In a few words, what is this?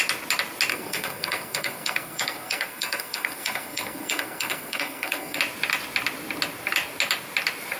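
rotary table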